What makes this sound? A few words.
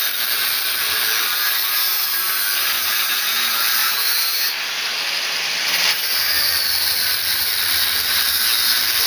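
angle grinder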